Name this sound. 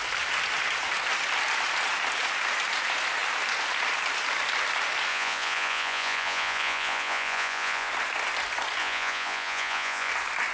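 audience applause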